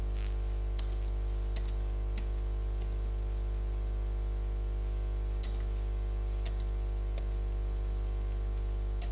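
Computer keyboard keystrokes, a dozen or so scattered irregular clicks, as a short line of text is typed. A steady low hum runs underneath.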